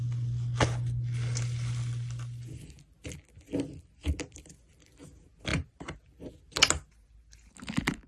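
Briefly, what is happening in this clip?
Fingers squeezing and poking slime: dense runs of small crackling pops and clicks as the slime is pressed and stretched.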